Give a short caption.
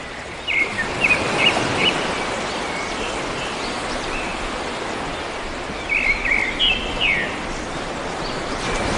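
Surf hissing and swelling as waves wash in.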